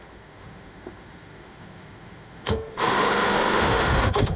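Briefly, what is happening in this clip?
Industrial lockstitch sewing machine running in short bursts.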